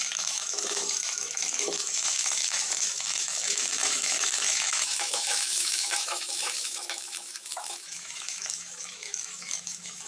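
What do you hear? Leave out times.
Chopped onions, capsicum and green chillies sizzling in hot oil in a nonstick frying pan, a steady hiss with scattered crackles and clicks.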